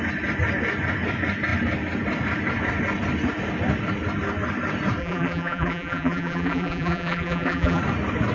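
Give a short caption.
Steady mechanical noise of an Indian Railways passenger train, a dense even din with a constant hum under it.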